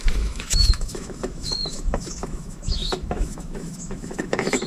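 Scattered light clicks, taps and scrapes of a loosened spin-on oil filter being turned off its mount by hand on a tractor engine, with a low bump about a quarter second in. Two short high chirps come about a second apart near the start.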